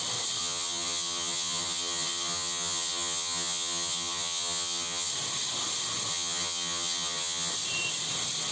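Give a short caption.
A 42-inch vertical wood-cutting band saw running free with no cut, its big wheels and blade spinning: a steady, unchanging hiss.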